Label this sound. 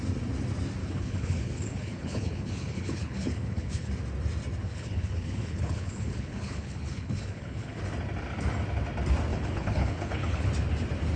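train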